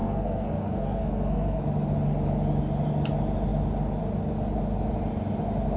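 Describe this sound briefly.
Interior running noise of an MTR Q-Train metro car in the tunnel: a steady rumble from wheels and running gear with a constant low hum and a scatter of faint clicks.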